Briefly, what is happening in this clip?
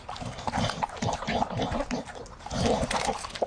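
Dog chewing and chomping on a chunk of raw ostrich heart held in a hand: irregular wet smacks and clicks of jaws and teeth.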